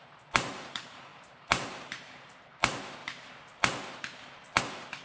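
Bushmaster AR-15 rifle firing 5.56 rounds semi-automatically: seven shots about a second apart, the last two in quick succession.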